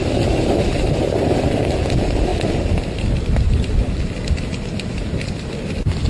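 Slow-moving lava flow crackling faintly as it creeps over the ground and burns into plants and a log: scattered sharp clicks and ticks over a low steady hiss.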